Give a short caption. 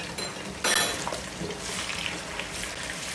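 Diced chicken sizzling gently in shallow oil in a wok while it is stirred with a silicone spatula.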